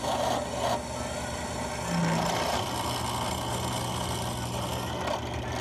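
Drill press running with its bit cutting through the steel of a farrier's rasp knife blank: a steady motor hum under the hiss of the cut.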